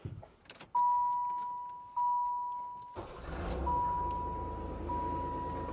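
Dashboard warning chime dinging slowly and evenly. At about three seconds the Chevy Lumina van's 3.1 V6 starts and settles into a steady idle, the chime carrying on over it. The engine is running on a newly fitted distributor with the timing just set.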